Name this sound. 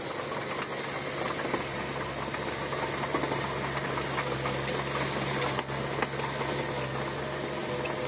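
bulldozer engine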